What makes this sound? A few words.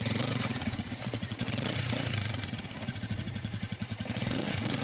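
motorcycle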